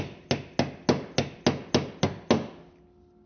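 A hammer striking the sheet metal of an Infiniti's rear body panel in a steady run of sharp blows, about three a second, to flatten small creases. After a pause of about a second, one more blow lands near the end.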